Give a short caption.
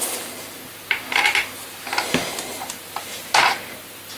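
Plastic propellers of a DJI Phantom 3 Standard being gripped and twisted on their motor hubs by hand.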